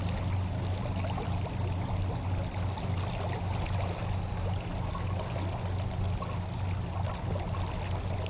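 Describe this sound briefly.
Water rushing and splashing along the hull of a J-35 sailboat under sail, over a steady low rumble.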